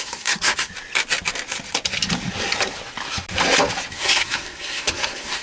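Foam pool-noodle insulation being worked by hand onto plastic water lines: irregular rubbing, scraping and small clicks and knocks as the foam is pushed and squeezed along the tubing.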